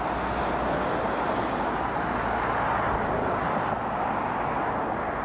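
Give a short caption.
Steady motorway traffic: the tyre roar and engines of cars, vans and heavy lorries passing in a continuous stream.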